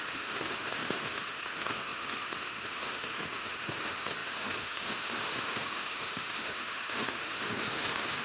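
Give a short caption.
Marinated meat sizzling on a wire grill over hot charcoal: a steady hiss dotted with small crackles and pops from the coals.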